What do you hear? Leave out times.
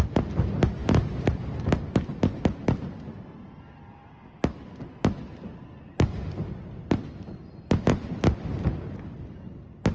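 Kerala temple-festival fireworks (vedikkettu): aerial shells bursting in a string of sharp bangs, each trailed by an echoing rumble.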